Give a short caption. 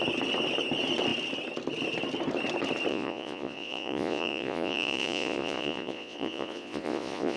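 New Year's fireworks going off in many places at once: a continuous dense crackle of firecrackers with rocket and battery bangs. A high tone pulses on and off throughout, in short repeated bursts with a few longer ones.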